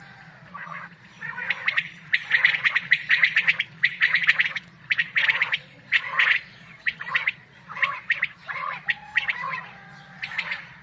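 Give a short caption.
Many caged decoy quail calling over one another in quick, repeated bursts.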